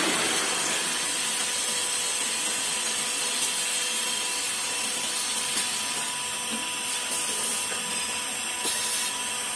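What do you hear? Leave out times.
Automated circumferential welding lathe running idle before the weld, a steady machine hum with two faint steady whining tones.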